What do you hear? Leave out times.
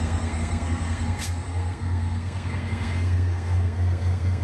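VIA Rail passenger train with an EMD F40PH-2 diesel locomotive passing close by at speed.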